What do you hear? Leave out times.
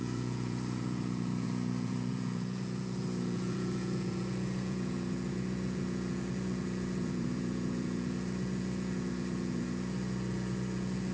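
1998 Chevy Prizm's 1.8L four-cylinder engine running at raised revs, near 3,000 rpm.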